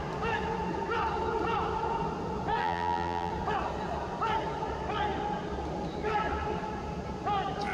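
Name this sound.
announcer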